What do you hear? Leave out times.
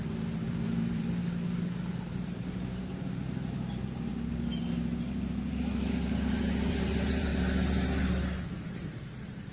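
Road traffic.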